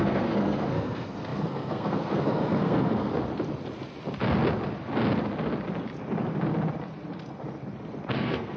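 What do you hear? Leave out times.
Soundtrack thunderstorm: rain with thunderclaps.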